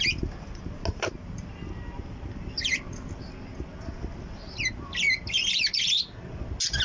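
Pet parrots giving short high chirps and twitters: a few scattered calls, then a busier spell of chattering over the last three seconds. Two sharp clicks come about a second in.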